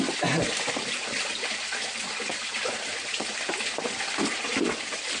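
Scattered light knocks and clicks over a faint steady hiss, as a large metal serving tray is set onto a metal stand and small wooden stools are moved.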